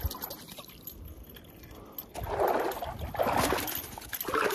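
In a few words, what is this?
fish splashing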